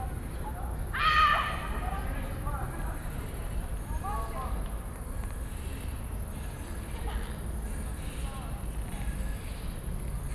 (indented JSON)
{
  "title": "Poznan, Sobieskiego housing complex - among the high apartment blocks",
  "date": "2019-08-11 21:27:00",
  "description": "(binaural recording) quiet summer evening ambience among the high apartment buildings (13 floors) of Sobieskiego housing complex. a group of cheerful teenagers approaching and passing right by the mics. then talking loudly on a nearby playground. ((roland r-07 + luhd PM-01 bins)",
  "latitude": "52.47",
  "longitude": "16.91",
  "altitude": "103",
  "timezone": "Europe/Warsaw"
}